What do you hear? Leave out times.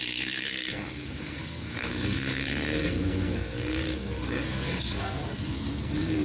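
Dirt bike engines running and revving repeatedly, with voices talking over them.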